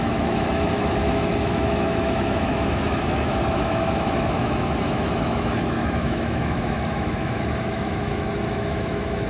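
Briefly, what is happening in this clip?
Large diesel farm machine running steadily under harvest work, with a steady whine over the engine noise.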